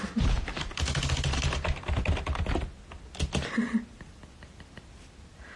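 Typing on a separate computer keyboard: a quick, dense run of keystrokes for about three seconds, a few more keys a little later, then the typing stops.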